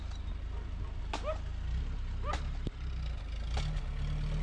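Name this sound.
vehicle engine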